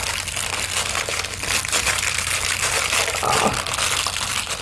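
Plastic packaging crinkling continuously as it is handled, with many fine crackles.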